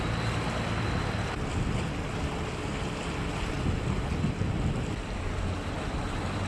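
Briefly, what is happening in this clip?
Outdoor harbour sound with wind buffeting the microphone over moving water, with a low engine hum underneath. The noise changes abruptly several times where the footage is cut.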